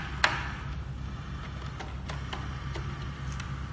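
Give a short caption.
Scattered small clicks and taps of a screwdriver and loose parts being handled inside an opened projector during disassembly, irregular.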